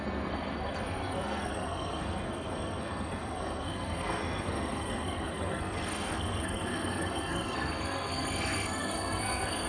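Class 66 diesel-electric locomotive with its two-stroke V12 engine running as it hauls a freight train slowly past, growing gradually louder as it draws closer. Thin, high-pitched wheel squeal rings over the engine and grows stronger in the second half.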